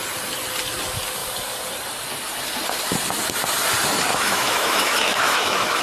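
Hornby OO gauge model train, a Wainwright H class tank engine and two coaches, running past on the track: a steady whirr of motor and wheels, with sharp clicks of the wheels over the rail joints from about two and a half seconds in, growing a little louder as the train passes close.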